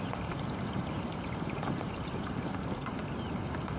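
Scattered raindrops plinking onto a calm river surface, a few separate drops over a few seconds, over a steady low rumble of wind on the microphone.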